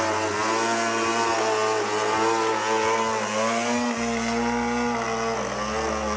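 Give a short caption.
OS GT22 single-cylinder two-stroke gasoline engine of an RC aerobatic plane running, its pitch rising and falling with the throttle through the manoeuvres.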